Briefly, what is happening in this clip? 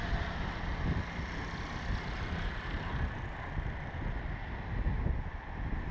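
Street traffic heard from a moving bicycle: cars and motor scooters running close by, with wind rumbling on the camera's microphone.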